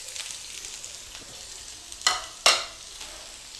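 Sliced onions sizzling in hot coconut oil in a non-stick frying pan, with two sharp knocks a little over two seconds in, about half a second apart.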